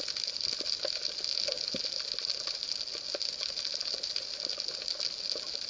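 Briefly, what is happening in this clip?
Underwater ambience over a rocky reef, heard through an action camera's waterproof housing: a steady crackling hiss made of many small, irregular clicks.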